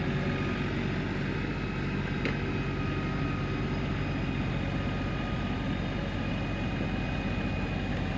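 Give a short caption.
LS XR3135 compact tractor's diesel engine running steadily under load while its front loader bucket pushes into a brush pile.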